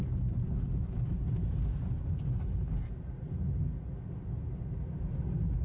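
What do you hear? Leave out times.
Steady low hum inside a parked jet airliner's cabin.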